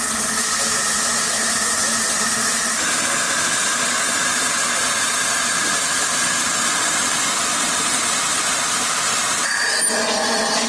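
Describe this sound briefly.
5/8-scale live steam traction engine running, with a steady hiss of steam and the clatter of its valve gear.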